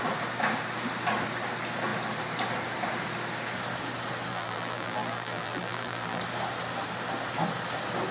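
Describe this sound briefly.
Steady rain falling on trees and foliage: an even hiss of rainfall dotted with many small, close drop ticks.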